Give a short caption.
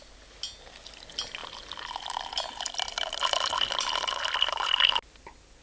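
Hot tea poured from a small metal camping pot into a ceramic mug.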